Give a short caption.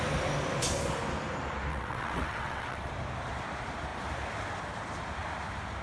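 Steady highway traffic noise as cars, pickups and trucks pass by, with the low drone of truck engines swelling and fading as they go past.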